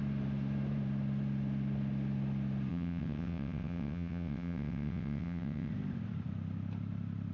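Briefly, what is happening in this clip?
Motorcycle engine running under way on the road, its pitch wandering gently.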